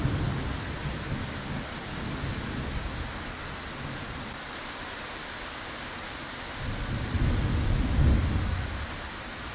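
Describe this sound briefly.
Heavy thunderstorm: steady hiss of pouring rain, with several rolls of thunder.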